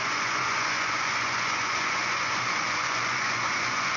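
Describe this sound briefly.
Steady rush of wind and road noise from riding along a road, unchanging throughout.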